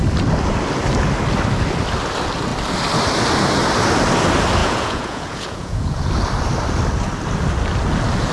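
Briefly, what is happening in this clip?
Small waves breaking and washing up onto a sandy beach in surges that swell and fall back.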